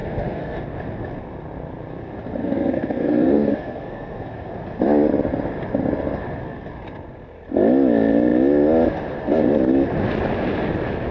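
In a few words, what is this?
dirt bike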